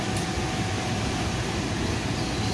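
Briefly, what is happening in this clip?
Steady rumble inside a commuter train coach running along the track, with a few faint clicks here and there.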